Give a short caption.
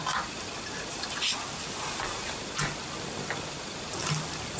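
A desktop RAM module pressed into a motherboard memory slot, with a few faint clicks as it seats and the slot's retention latches snap shut, plus a short scrape.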